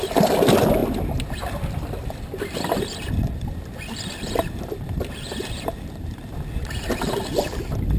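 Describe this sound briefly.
Water slapping and sloshing against the hull of a small boat at sea, with wind buffeting the microphone.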